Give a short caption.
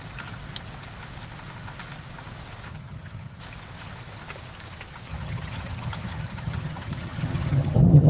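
Steady heavy rain falling.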